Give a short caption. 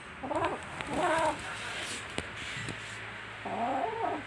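Two young kittens squaring off in play-fighting, giving a series of short, wavering yowls, about seven in all.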